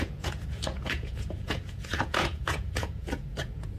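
A deck of tarot cards being shuffled by hand: a string of irregular, quick soft card flicks, loudest a little past two seconds in.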